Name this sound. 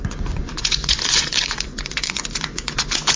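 foil wrapper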